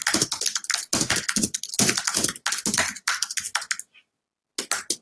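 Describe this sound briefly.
Typing and clicking on a computer keyboard: a few scattered keystrokes.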